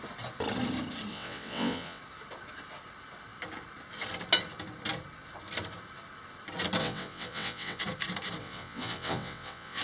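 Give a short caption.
A hand tool scraping and cutting through a gritty panel along a straightedge, in irregular rasping strokes.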